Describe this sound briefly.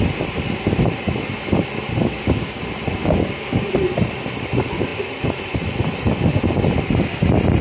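Steady hiss of a fan running, with irregular rumbling buffets of moving air on the microphone.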